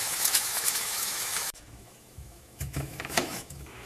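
Oyster mushrooms and onion sizzling and crackling in oil in a frying pan, cutting off abruptly after about a second and a half. Then a few soft knocks of a knife slicing a raw potato on a plastic cutting board.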